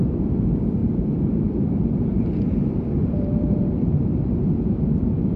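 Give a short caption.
Steady low roar inside a jet airliner's cabin in flight: engine and airflow noise heard at a window seat.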